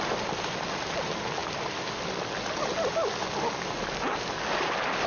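North American river otter eating a fish on the ice: wet crunching and chewing over a steady watery hiss, with a few short squeaks and a sharp crunch about four seconds in.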